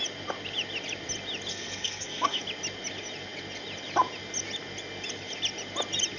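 Brood of chicks peeping nonstop in quick high chirps while they feed, with a handful of short, lower clucks from the mother hen spaced a second or two apart.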